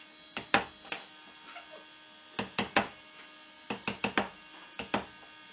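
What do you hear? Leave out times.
Wooden mallet striking a wood chisel as it chops out a cross-shaped recess in a wooden panel: sharp knocks in quick runs of several strikes, with short pauses between the runs.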